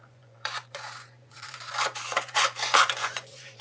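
Scissors snipping through a printed sheet of paper, with the sheet rustling as it is handled. The snips are sparse at first and come in a quicker run in the second half.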